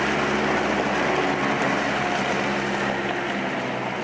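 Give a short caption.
A wheeled armoured car's engine running as it drives across gravel.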